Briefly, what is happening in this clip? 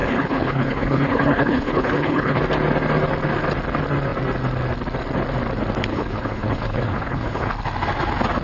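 A car driving, recorded by a dashcam inside the cabin: a steady engine hum under continuous road noise.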